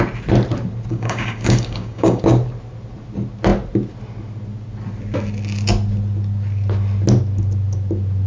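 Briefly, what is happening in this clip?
A hand carving tool is cutting into a wood block, taking off chips, roughing out the waste wood by hand. It makes a run of short, crisp cutting and snapping sounds at an uneven pace.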